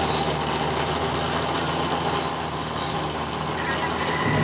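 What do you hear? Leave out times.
Motor of a small grinding machine running steadily with a low hum, as a knife blade is worked against its wheel.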